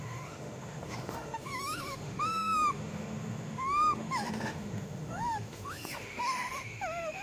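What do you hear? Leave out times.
Macaques giving short, arching coo calls, each rising and falling in pitch, repeated many times in an irregular series.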